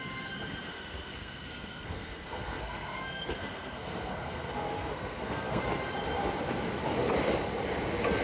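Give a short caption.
E261 series Saphir Odoriko electric limited express passing through a station, its wheels clattering over the rail joints. A rumble builds as it nears.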